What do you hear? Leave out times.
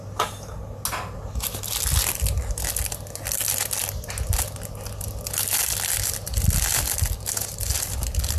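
Polystyrene foam packaging being handled: irregular scraping and rubbing of the foam pieces against each other, with plastic wrap crinkling and scattered light knocks.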